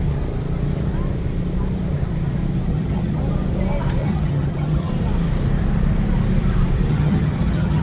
Traditional markets, Very noisy market, Street vendors selling voice, A lot of motorcycle sounds